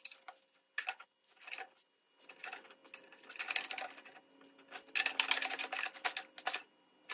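Small metal clicks and clinks as nuts, washers and carriage bolts go onto a steel tine plate and are tightened down. The clicks come in quick runs, densest in the middle and toward the end.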